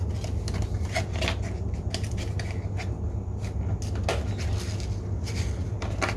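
Cardboard carton and boxed packaging being handled: scattered rustles, scrapes and light knocks, with one sharper knock about four seconds in. A steady low hum runs underneath.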